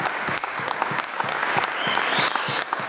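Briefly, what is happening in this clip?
Audience applauding: dense, rapid hand clapping.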